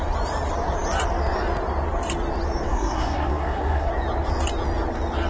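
Many birds calling over a lake, waterfowl among them, with short high calls scattered throughout over a steady low rumble, picked up by an outdoor webcam's microphone.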